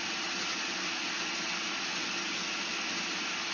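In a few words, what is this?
blender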